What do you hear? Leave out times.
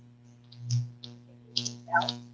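A woman's voice, faint and broken into short fragments, with short clicks between them and a steady low hum underneath.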